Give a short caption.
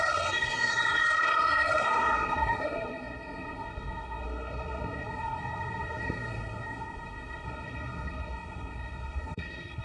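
Two-tone sirens of an ambulance and a fire engine driving past, switching back and forth between a high and a low pitch.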